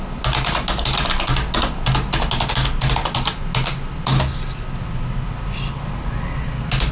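Typing on a computer keyboard in quick runs of keystrokes, with one louder key strike about four seconds in, a pause of a couple of seconds, then more typing near the end.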